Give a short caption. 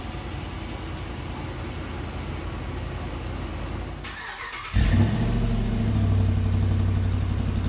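2008 Dodge Ram's 5.7 Hemi V8 exhaust running at idle.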